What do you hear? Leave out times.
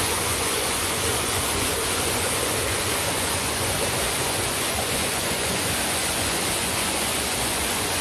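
Several small waterfalls pouring over rock ledges into a shallow pool: a steady, unbroken rush of falling water.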